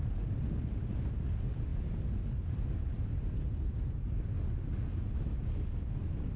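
Steady wind buffeting the microphone: a constant low rumble with no distinct events.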